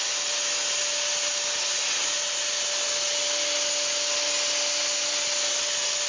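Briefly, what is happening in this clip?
Angle grinder with a flap disc sanding a carved wooden shovel handle: a loud, steady whine with a hiss of abrasion.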